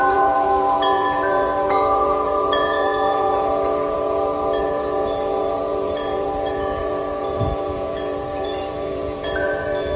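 Large metal tube wind chimes ringing in the breeze. Several long, overlapping tones sustain while fresh strikes come in every second or so.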